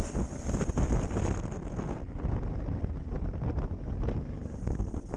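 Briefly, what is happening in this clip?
Wind buffeting the microphone of a camera on a moving motorcycle, over a low rumble of the bike and the road.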